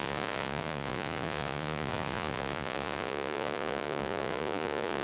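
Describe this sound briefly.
FPV quadcopter's electric motors and propellers buzzing in flight, the pitch sliding up and down as the throttle changes.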